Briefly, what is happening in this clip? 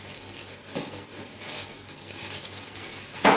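Gloved hands squeezing and tossing shredded chicken in a stainless steel bowl: thin plastic gloves crinkling and rubbing against the meat, with soft scraping on the bowl.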